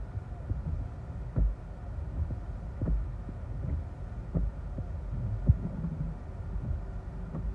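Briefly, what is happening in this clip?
Inside a car cabin: raindrops tapping irregularly on the roof and windshield over a low rumble of gusty wind buffeting the car.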